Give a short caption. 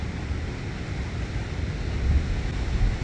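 Sea surf washing and breaking around a rocky outcrop.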